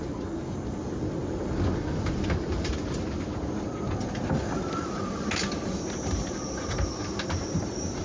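Storm wind buffeting a moored sailboat in gusts of roughly 45 to 58 knots: a continuous low rumble with scattered sharp knocks, the loudest about four and a half seconds in. A thin high whistle comes in about halfway through.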